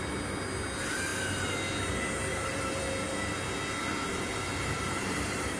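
Electric hydraulic lift pump motor of an EP ES15-33DM straddle stacker running as the forks rise up the mast: a steady drone with a whine, growing a little louder about a second in.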